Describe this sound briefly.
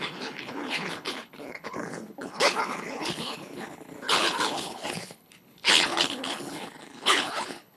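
Two Chihuahuas play-fighting, growling in repeated bouts, with blankets rustling under them.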